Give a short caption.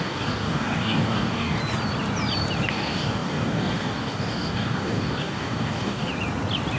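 Hoofbeats of a horse trotting on a soft sand-and-dirt arena, with small birds chirping in the background.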